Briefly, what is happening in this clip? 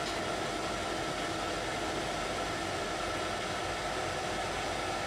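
Steady whir of machine-shop machinery such as a metal lathe running, a constant noise with a few fixed tones. The noise changes abruptly a few times.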